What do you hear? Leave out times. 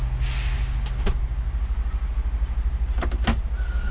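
Scania S500 truck's diesel engine running, heard from inside the cab.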